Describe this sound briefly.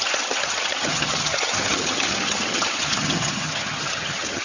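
Audience applauding.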